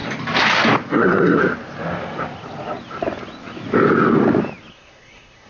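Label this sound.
animal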